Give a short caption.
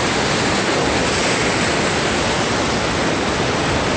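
Sea waves breaking and washing up on the beach: a steady rushing surf that swells a little now and then.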